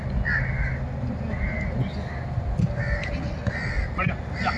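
Crows cawing repeatedly, short harsh calls coming every half second or so. A few dull thuds of a football being kicked cut through, the loudest about four seconds in.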